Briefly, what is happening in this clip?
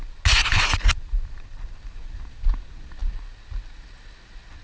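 Shoes scuffing and scraping on rough rock while someone climbs down.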